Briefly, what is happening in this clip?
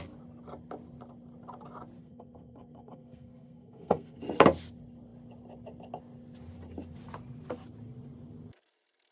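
Pencil and steel square tapping and scratching on wood.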